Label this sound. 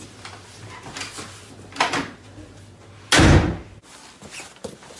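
door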